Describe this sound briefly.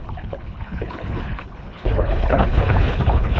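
Choppy water slapping and splashing against a kayak's hull, with wind rumbling on the microphone.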